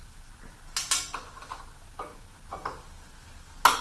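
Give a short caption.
A Torx wrench and the blade-cover screws on a DeWalt 734 planer's cutterhead, being backed out by hand. Light metal clicks and clinks come one after another.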